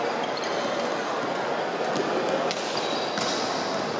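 Din of a busy badminton hall: a steady wash of many voices from players and onlookers across several courts, with sharp racket-on-shuttlecock hits. The loudest hit comes about two-thirds of the way through.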